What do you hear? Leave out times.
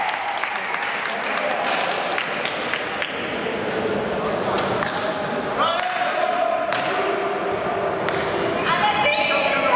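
Indoor field hockey game in a reverberant sports hall: repeated sharp knocks of hockey sticks striking the ball on the wooden floor, with players' voices calling out.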